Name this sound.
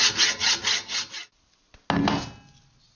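rotary tool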